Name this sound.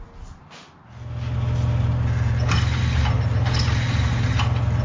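milling machine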